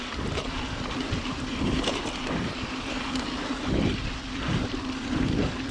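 Mountain bike rolling along a gravel fire road: tyre noise on the loose surface and a few sharp rattles over small bumps, with wind buffeting the microphone and a steady hum underneath.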